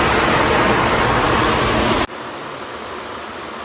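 Steady, even rushing noise with no distinct events. It drops suddenly to a quieter hush a little over two seconds in.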